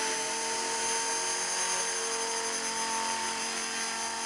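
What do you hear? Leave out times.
Radio-controlled model helicopter's motor and rotor whine.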